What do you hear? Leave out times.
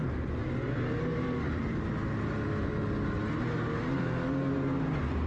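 Ski-Doo Renegade 850's two-stroke twin engine running under way, a new crate engine being broken in; its pitch rises and falls again and again as the throttle is worked.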